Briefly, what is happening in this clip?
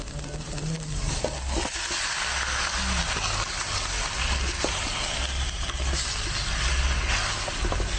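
Chopped onion, garlic and ginger sizzling in hot oil in a stainless steel pot, with a spoon stirring and clicking against the pan.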